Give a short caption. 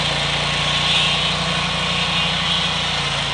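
Lucas Mill swing-blade portable sawmill running steadily, its engine driving the circular blade through a log lengthwise to flatten the top.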